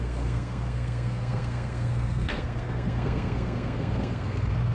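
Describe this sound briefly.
A boat's engine running steadily with a low hum, over a light wash of outdoor noise.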